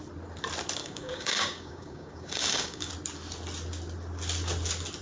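Clear plastic bag crinkling and rustling as it is handled, in short scattered bursts, with the loudest single burst about one and a half seconds in and a run of small crackles near the end.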